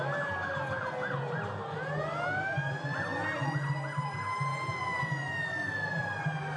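Sirens of vintage NYPD police cars sounding together: fast yelping cycles over a slow wail that climbs for about three seconds and then slowly falls away.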